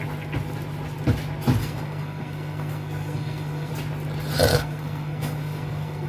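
Hands in rubber gloves mixing and squeezing a sticky flour, egg and quark dough in a bowl, giving a few short soft noises about one and a half seconds in and again near five seconds, over a steady low hum.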